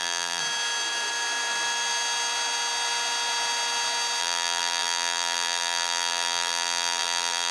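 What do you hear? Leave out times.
Trim router used as a CNC spindle, running at high speed with a steady high-pitched motor whine while its bit mills a small workpiece; the pitch shifts slightly a couple of times as the load changes.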